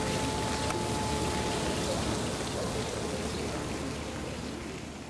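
Steady rushing hiss of water, fading out over the second half.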